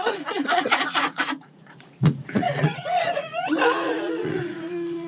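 A group of people laughing and chuckling, with a short lull about two seconds in, then one long drawn-out vocal note held steady near the end.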